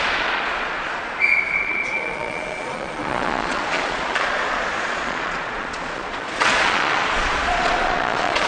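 Ice hockey game sounds in a rink: sharp knocks of puck and sticks, the loudest about two-thirds of the way in, and a short steady whistle blast near the start, over a constant rink hiss.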